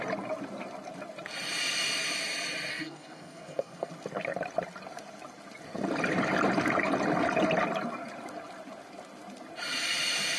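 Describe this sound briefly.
Scuba diver breathing through a regulator underwater, three slow breaths.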